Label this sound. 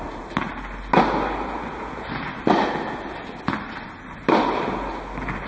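tennis racket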